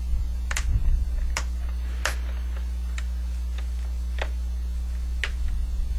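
Plastic front screen bezel of a Dell Inspiron N4010 laptop snapping into place: a series of sharp clicks, about six clear ones and a few fainter, at irregular intervals as its clips are pressed in around the edge. A low steady hum runs underneath.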